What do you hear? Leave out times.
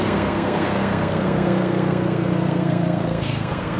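Diesel engines of large tour buses and a truck running past at close range, a steady low engine drone with road noise.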